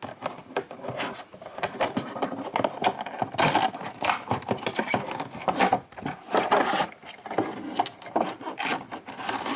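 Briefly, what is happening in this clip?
Clear plastic toy box being opened by hand: the cardboard display tray slides out of the thin plastic sleeve with crinkling plastic and scraping card.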